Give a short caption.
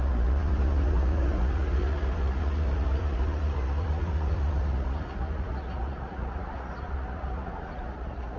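City street traffic: a steady low rumble of passing cars and trucks.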